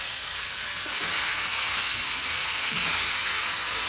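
Sauced noodles, shrimp and vegetables sizzling steadily in a hot wok as they are tossed with a wooden spatula, with a few light knocks of the utensils on the pan.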